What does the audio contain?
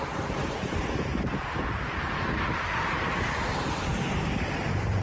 Sound effects > Vehicles
Car passing by in highway
car, highway